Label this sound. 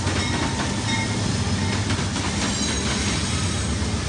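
freight train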